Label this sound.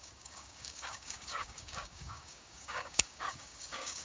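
dog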